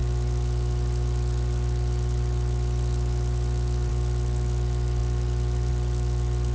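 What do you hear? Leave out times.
Steady electrical mains hum with many overtones over a hiss, unchanging throughout.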